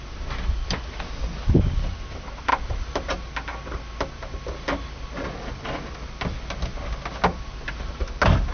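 Screwdriver working the old rubber back-window seal over the cab's plastic trim panel: a run of small clicks and creaks, with two louder knocks, one about one and a half seconds in and one near the end. The sun-baked trim is brittle and wants to crack.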